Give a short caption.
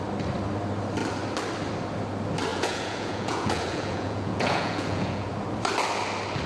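Squash rally: the ball struck by rackets and smacking off the walls and floor at irregular intervals, echoing in the enclosed court.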